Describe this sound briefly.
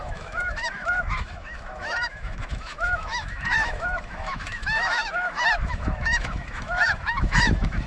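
A large flock of snow geese calling overhead: a dense, unbroken chorus of many short, overlapping honks, with gusts of wind rumbling on the microphone now and then.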